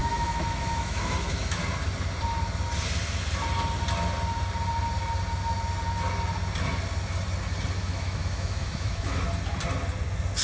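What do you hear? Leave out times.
Frisco 1630, a 2-10-0 steam locomotive, standing with steam up: a steady low rumble under hissing steam.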